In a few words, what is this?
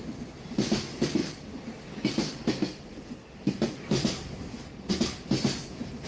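freight train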